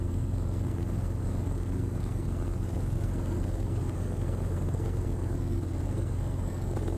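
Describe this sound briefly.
Robinson R22 helicopter in flight, heard from inside the cockpit: its piston engine and two-blade main rotor give a loud, steady, low drone with several steady tones over it.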